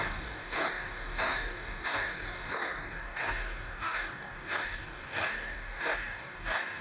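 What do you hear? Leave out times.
Model steam locomotive's DCC sound decoder playing steam exhaust chuffs through its small onboard speaker, with the engine turning on a roller test stand.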